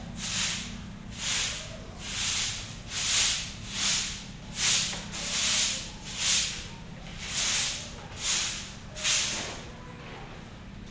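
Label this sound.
broom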